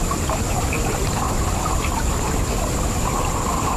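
Stream water trickling and flowing, a steady wash, with a thin steady high whine over it.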